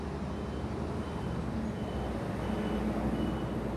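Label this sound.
motor vehicle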